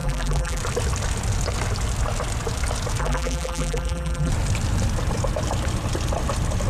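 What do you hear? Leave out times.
Water trickling into a small pond, with many small plinking drops over a low steady rumble.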